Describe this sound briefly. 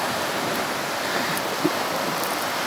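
Steady rushing noise of sea surf, with a few faint small clicks.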